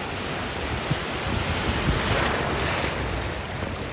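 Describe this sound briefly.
Floodwater surging and splashing, with wind buffeting the microphone.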